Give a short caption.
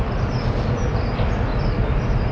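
Steady low rumble of a large ferry's diesel engines as it approaches, with a few faint short high chirps scattered through.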